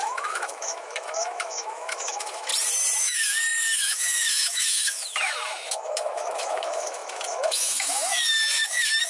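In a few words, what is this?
angle grinder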